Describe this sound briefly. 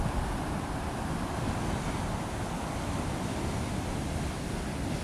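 Ocean surf: large waves breaking and foam rushing in a continuous loud wash, with wind buffeting the microphone as a deep rumble.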